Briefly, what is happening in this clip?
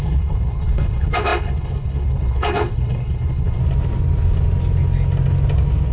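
Car driving on a rough road, heard from inside the cabin: a steady low rumble of engine and tyres.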